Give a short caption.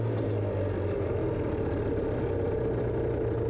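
Yamaha Blaster's two-stroke single-cylinder engine idling steadily.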